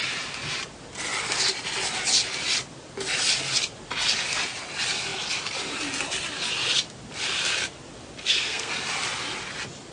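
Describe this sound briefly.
Plastic card scraped repeatedly across wet paint on paper.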